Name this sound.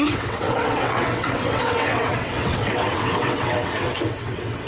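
voice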